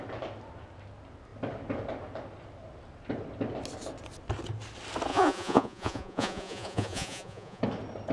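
Cardboard laptop shipping box being handled and turned over, with irregular scraping and rustling of the cardboard and packing material, loudest just past the middle. A low steady hum runs underneath.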